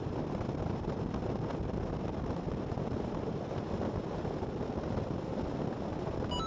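A Falcon bass boat running at speed, with a steady rush of wind on the microphone over the water and engine noise. A thin steady tone comes in near the end.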